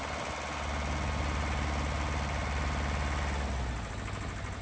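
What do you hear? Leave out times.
Ford 1500 compact tractor's three-cylinder diesel engine running.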